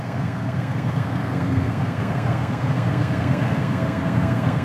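Ram 5500's Cummins turbo-diesel engine idling steadily as a low, even rumble.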